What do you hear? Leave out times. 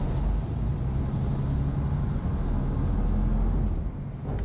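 Chao Phraya Express Boat's diesel engine running with a steady low rumble, with water and wind noise from the open boat.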